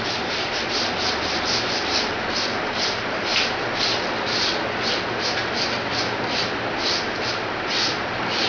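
A chalkboard eraser (board duster) wiping across a chalkboard in quick back-and-forth strokes, a steady run of short swishes about two to three a second.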